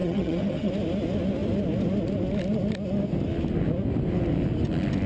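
Motocross bike engine running hard under the rider, heard close up, its pitch rising and falling rapidly as the throttle is worked.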